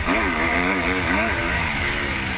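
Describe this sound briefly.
Dirt bike engine revving up and down over and over as it is ridden.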